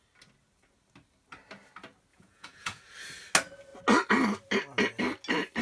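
A quiet stretch of small plastic clicks and a sharp click about three and a half seconds in as a caravan fridge shelf is clipped into place, followed by a man's voice making short wordless vocal sounds.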